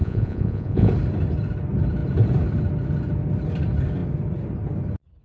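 Bus running along the road: a steady low engine and road rumble with a few louder bumps, cutting off abruptly about five seconds in.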